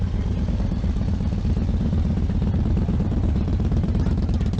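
A large cruiser motorcycle's V-twin engine idling close by, running steadily with a rapid, even pulse.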